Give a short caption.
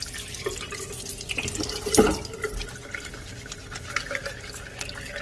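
Tap water running into a washbasin while hands are rubbed and rinsed under the stream, with several sharper splashes along the way.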